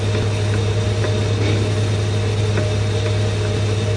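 Steady low hum with an even hiss, unchanging throughout, and a few faint ticks.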